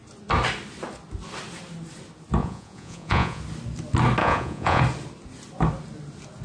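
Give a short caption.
Rolling pin working dough thin on a countertop.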